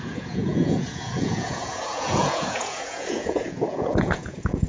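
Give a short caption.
Riding a bicycle along a town street.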